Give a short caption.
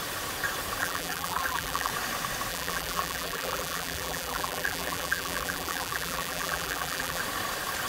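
Bathroom faucet running into a sink while makeup brushes are rinsed under the stream, a steady splashing hiss.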